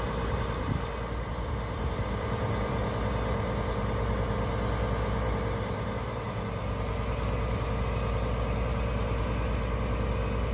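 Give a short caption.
Diesel engine of a 2006 Mercedes-Benz Actros vacuum truck running steadily while the tipped-up debris body is lowered.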